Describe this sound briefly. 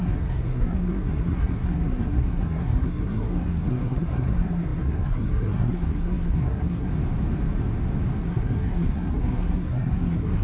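Steady cabin noise of an airliner in flight, heard from a window seat: jet engines and rushing air.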